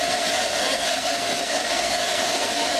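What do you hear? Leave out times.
Small metal lathe running steadily while turning a steel axle under flood coolant: a constant high hum over an even hiss of cutting and coolant spray.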